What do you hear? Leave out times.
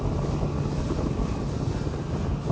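Speedboat engine running steadily at speed, with wind buffeting the microphone and water rushing past the hull.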